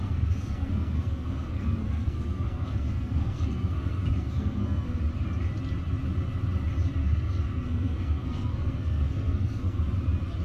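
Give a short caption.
Donuts deep-frying in a fryer over a steady low rumble, with a few faint light clicks scattered through.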